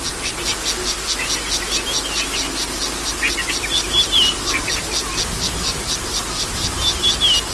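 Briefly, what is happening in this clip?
An insect calling in a fast, even pulsing trill.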